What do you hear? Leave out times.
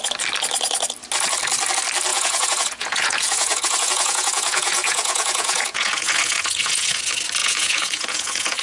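A few scattered handling knocks.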